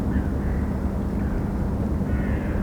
berlin, plänterwald: spree - the city, the country & me: spree river bank
cracking ice of the frozen spree river, towboat maneuvers a coal barge into place, crows, distant sounds from the power station klingenberg
the city, the country & me: january 26, 2014
Berlin, Germany, January 2014